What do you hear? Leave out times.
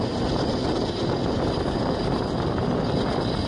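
Steady running noise of two trains at speed: steel wheels rolling and clattering on the rails, heard from aboard a suburban local train while the Duronto Express coaches pass on the adjacent track.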